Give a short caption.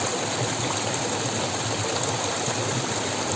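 Small rocky hill stream splashing and trickling down between granite boulders in a steady rush of water. The sound cuts out for an instant a few times.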